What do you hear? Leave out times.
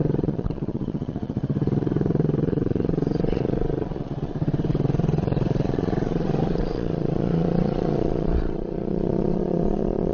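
Motorcycle engine running steadily while riding at low speed, its note rising and falling with the throttle, heard from on board the bike.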